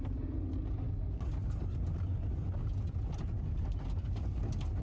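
Subaru Justy being driven over a rough dirt track, heard from inside the cabin: a steady deep drone of engine and tyres, with scattered knocks and rattles from the bumps.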